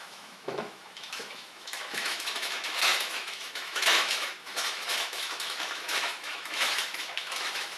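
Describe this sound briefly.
Irregular crinkling and rustling with scattered sharp clicks and taps.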